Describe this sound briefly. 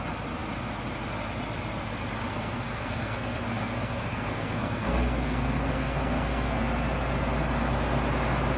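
Foton wheel loader's diesel engine running as the loader drives and works its bucket, its note rising and falling several times.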